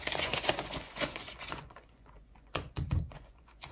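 Crinkling and clicking of a clear plastic binder pouch and polymer banknotes being handled, in two spells with a quieter gap around two seconds in and a soft knock near three seconds.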